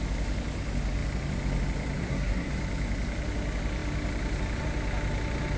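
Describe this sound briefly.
Tractor engine driving a multicrop thresher as crop sheaves are fed into it: a steady, loud mechanical drone of engine and spinning threshing drum.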